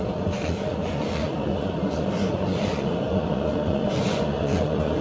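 Wok of water at a rolling boil over a lit gas burner, a steady rumble and bubbling, with a few light scrapes and splashes as a perforated steel strainer lifts blanched potato shreds out of the water.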